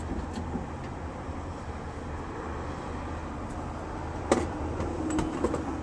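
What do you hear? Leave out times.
Steady low hum of car engines running.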